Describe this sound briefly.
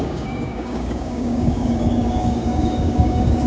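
JR Kyushu electric trains running past at a station: a steady rumble of wheels and running gear on the rails.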